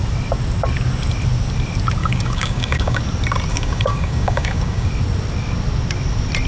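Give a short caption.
Metal spoon scraping and clinking against a saucepan and glass canning jars as thick jam is spooned into the jars. Scattered light taps, with one sharper clink late on, over a steady low rumble.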